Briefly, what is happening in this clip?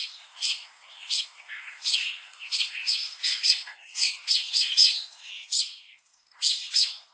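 Birds chirping.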